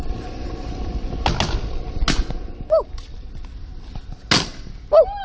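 Kick scooter on a paved path: a low rumble with a few sharp, loud clacks of the scooter hitting the pavement, and short squeals that rise and fall near the middle and end.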